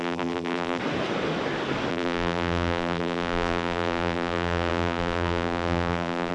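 Shallow rocky mountain stream rushing steadily over rocks and small rapids, with a few low thuds from about two and a half seconds in.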